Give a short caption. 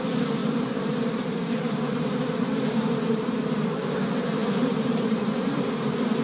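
Many honey bees buzzing in a steady, overlapping hum as they fly in and out of the hive entrance of a busy colony.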